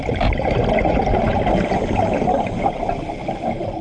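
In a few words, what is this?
scuba bubbles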